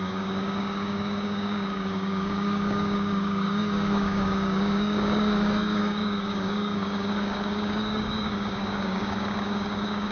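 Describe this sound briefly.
Electric motors and propellers of a 450-size quadcopter, heard from a camera on its frame, running with a steady buzzing whine whose pitch wavers slightly with throttle.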